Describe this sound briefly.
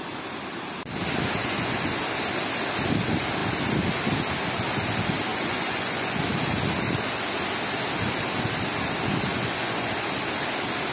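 Water pouring over a masonry dam spillway and a low stone weir, a steady rush of falling water.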